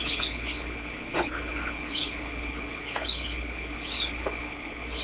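A small bird chirping in short bursts about once a second, over a steady low hum, with a few light clicks.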